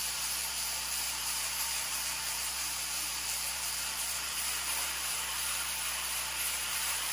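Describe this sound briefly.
Pioneer Eclipse electric floor machine running with a concrete prep tool, grinding a concrete floor with a steady hissing scour over a low motor hum.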